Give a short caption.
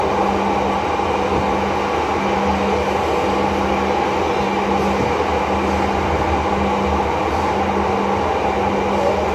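Palembang LRT light-rail car running at speed, heard from inside the car: a steady rumble of wheels and traction gear.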